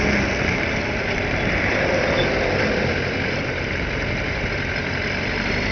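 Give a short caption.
Car engine and road noise while driving, the engine's pitch climbing several times as the car accelerates.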